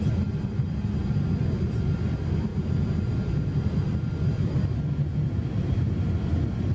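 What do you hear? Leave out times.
Steady low cabin noise inside a Boeing 787 Dreamliner in flight: engine and airflow noise without a break, heard shortly after takeoff while the aircraft is still climbing out at low speed. A faint steady whine sits over the low noise.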